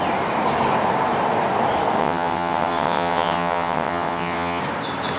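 Outdoor ambience: a steady hiss with a few short, faint bird chirps scattered through it.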